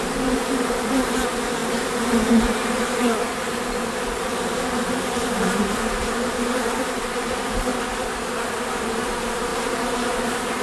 Soundscapes > Nature
In the bee box2- swarm of bees stereo
Very close to the beehive... Only got one stitch :-) "sum, sum, sum" Some birds in the background.